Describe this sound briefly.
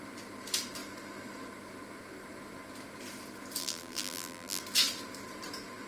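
A small onion being peeled and cut with a knife on a wooden cutting board.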